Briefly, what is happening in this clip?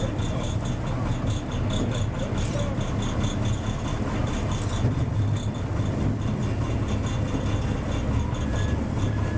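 A train rolling slowly along the track, heard from on board: a steady low rumble with the clatter of wheels over rail joints and points.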